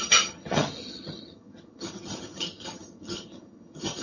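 Kitchen handling noises from across a room: a sharp clatter at the start, a dull knock just under a second in, then a run of short scraping and rustling sounds, as of dishes and a plate being handled at the counter.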